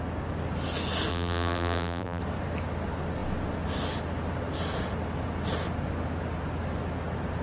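A man blowing on hot Chapagetti noodles held up on chopsticks, a loud hissing rush of breath, then slurping them in with several shorter noisy slurps and breaths. A steady low hum runs underneath.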